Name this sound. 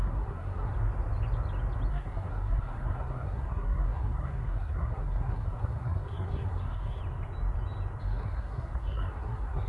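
birds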